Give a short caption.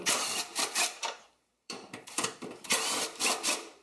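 Cordless power driver running in repeated bursts, backing out the screws that hold the rear-seat trim, with a fast clicking chatter.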